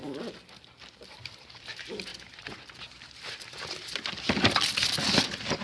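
A pinscher being caught and grabbed for its leash: a few short whines early on, then loud scuffling and scrabbling, densest and loudest about four and a half to five and a half seconds in, as the dog squirms and is lifted.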